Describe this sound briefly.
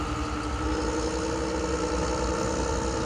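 Radio-controlled model construction machines working, among them a Magom HRC hydraulic wheel loader.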